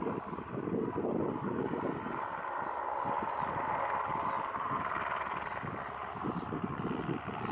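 Light helicopter hover-taxiing low: a rapid rotor beat under a steady turbine whine, the beat easing a little midway and strengthening again near the end.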